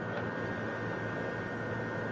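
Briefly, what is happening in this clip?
Steady machinery noise on an aircraft flight line.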